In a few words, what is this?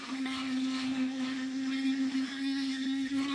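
concrete mixer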